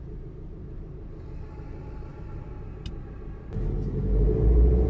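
Car engine and road rumble heard from inside the cabin: low and steady while the car stands at a traffic light, then suddenly louder with a rising engine note about three-quarters of the way through as the car pulls away.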